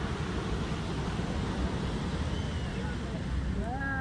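Sea surf breaking and washing up a pebble beach, a steady rush of breaking waves.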